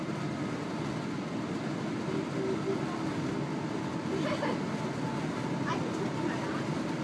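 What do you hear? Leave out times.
Interior of a Class 323 electric multiple unit running at speed.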